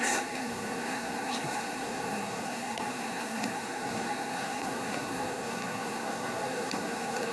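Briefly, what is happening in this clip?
A faint, steady hum.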